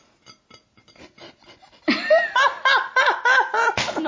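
Two people laughing: after a near-quiet start, loud, high-pitched ha-ha laughter breaks out about two seconds in, in rapid pulses of about three or four a second. A single sharp tap sounds near the end.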